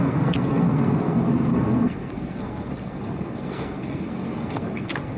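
Someone eating an acai bowl with a spoon: chewing and a few light spoon clicks, over the steady low hum of a car cabin that drops in level about one and a half seconds in.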